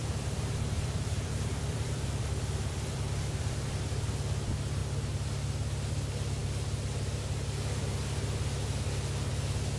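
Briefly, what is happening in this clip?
Speedboat's engine running steadily at towing speed under a constant rush of noise from the churning wake and the air past the boat.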